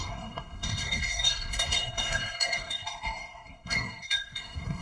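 Several stock bells at different pitches clanking irregularly, the way bells hung on moving pack animals ring, starting about a second in with a short lull near the end.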